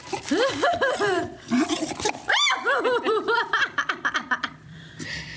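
A person laughing in a long run of short bursts, several a second, that dies down near the end.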